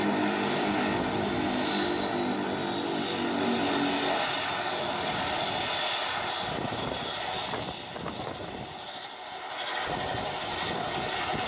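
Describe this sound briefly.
Turboprop engines of a De Havilland Canada Dash 8-300 running on the ground, loud and steady, with a low drone and a high whine.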